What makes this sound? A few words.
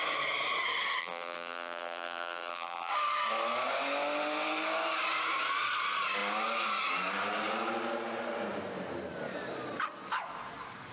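car engine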